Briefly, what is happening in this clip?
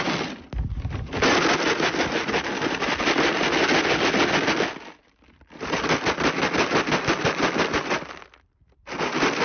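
A plastic jug filled with rocks being shaken hard.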